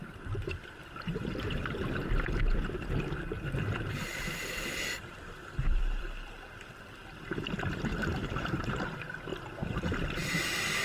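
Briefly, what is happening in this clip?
Scuba diver breathing underwater through a regulator.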